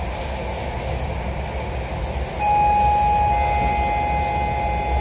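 Belgian classic electric multiple unit (AM Classique) train running, with a steady rumble throughout. About halfway through, a steady, high-pitched tone comes in and the sound gets louder, and a second, slightly lower tone joins it about a second later.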